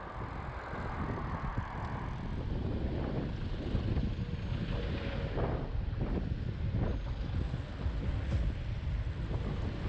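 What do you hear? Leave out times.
Wind rushing over a handlebar-mounted action camera's microphone on a moving road bike, a steady low rumble mixed with the sound of surrounding road traffic.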